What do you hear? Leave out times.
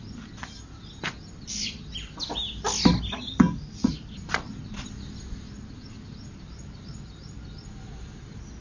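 Birds chirping in quick, repeated trains of short high notes, over a steady outdoor background.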